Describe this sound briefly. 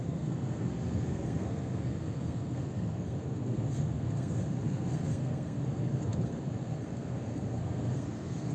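Mazda 3 on the move, heard from inside the cabin.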